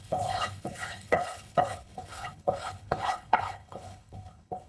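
Wooden spatula scraping and knocking masala out of a kadai into a metal pressure cooker. It makes a quick run of knocks, about two or three a second, and the metal rings briefly after each one.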